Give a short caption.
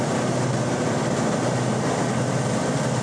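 Morbark 40/36 whole tree chipper running steadily and loud, its engine and drum noise starting abruptly a moment in, while the infeed chains carry logs toward the feed opening.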